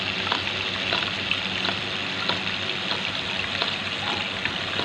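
Water from a small cement tabletop fountain pouring over stones and splashing into the basin below: a steady trickling hiss with small drips, which stops abruptly near the end.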